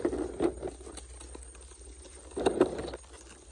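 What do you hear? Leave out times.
Dry grass stems and twigs rustling and snapping in irregular bursts.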